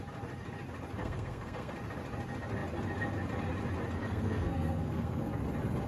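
1920s Ruston Hornsby 90-ton steam face shovel's machinery running up close, its steam engine and large toothed drive gear working: a steady, dense mechanical noise with a faint steady whine.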